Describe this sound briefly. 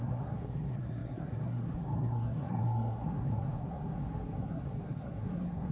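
Mercedes-Benz Citaro G articulated bus's OM457hLA straight-six diesel running, a steady low hum that pulses in strength.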